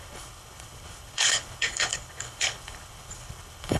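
A few sharp clicks and clinks over about a second and a half, starting a little over a second in, the first the loudest: a small glitter jar being picked up and handled, knocking against the stir stick and the tabletop.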